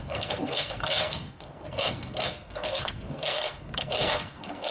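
Chihuahua scratching with its paws at the floor and the gap under a wooden cabinet, digging for a treat placed under a low obstacle: a run of short scratching strokes, two or three a second.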